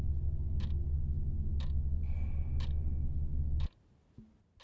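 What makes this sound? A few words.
clock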